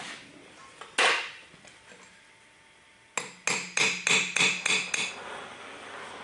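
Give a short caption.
Hand hammer striking on an anvil, peening over the rivet that joins a snuffer's conical cup to its steel handle.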